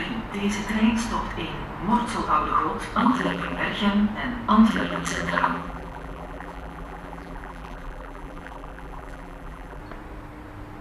Mechelen-Nekkerspoel, Mechelen, België - Perron Nekkerspoel
[Zoom H4n Pro] Platform at Mechelen-Nekkerspoel train station.